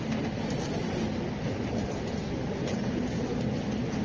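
Steady background rumble and hiss of a room recording, with a few faint clicks scattered through it.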